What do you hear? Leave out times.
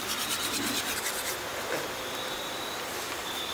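Toothbrush scrubbing teeth: faint, intermittent scratchy rasping, with a few small clicks and rustles.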